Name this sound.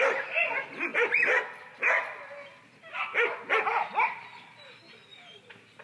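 dog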